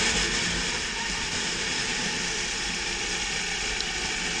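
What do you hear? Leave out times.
Racing kart's engine running at speed on track, heard from the kart's onboard camera as a steady, dense mechanical hash with a rattle over it and a pitch that drifts faintly up and down.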